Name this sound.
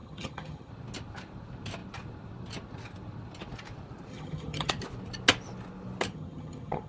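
spatula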